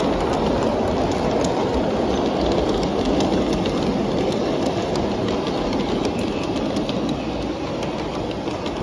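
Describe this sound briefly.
LGB G-scale model passenger cars rolling on brass track, a steady rolling rumble of metal wheels with many small clicks over the rail joints and turnouts, slowly getting quieter as the train moves away.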